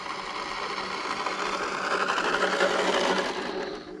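Electric motor and drivetrain of a radio-controlled drag car whirring as the car drives back in. It grows louder over about three seconds and then cuts off near the end.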